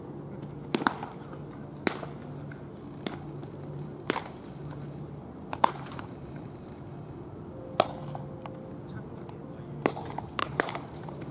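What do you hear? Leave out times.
Baseballs smacking into leather gloves as several pairs of pitchers play catch: about twenty sharp pops at irregular intervals, some loud and close, others fainter and farther off, over a steady low hum.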